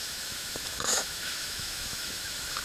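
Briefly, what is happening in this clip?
Steady outdoor background hiss.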